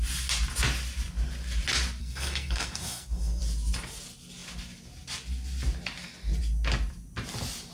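A sheet of paper being folded in half and creased by hand on a wooden table: irregular rustles and scrapes of the paper, with dull bumps from the hands and paper against the tabletop.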